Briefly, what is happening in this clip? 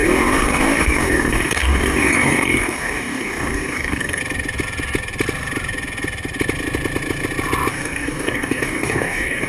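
Beta Alp 250 trail motorcycle's engine running at low revs on a stony trail.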